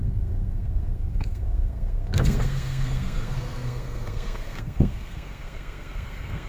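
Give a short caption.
Car engine and road rumble heard inside the cabin as the car rolls slowly.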